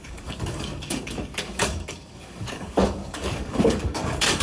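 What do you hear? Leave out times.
Steel gates and a livestock trailer clanking and knocking while cattle are loaded.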